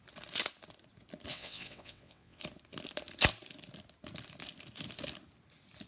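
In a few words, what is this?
plastic wrapper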